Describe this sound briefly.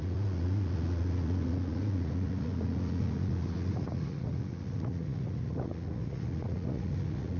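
Motorboat engine running steadily under way, a constant low hum, with wind buffeting the microphone and the wake rushing along the hull.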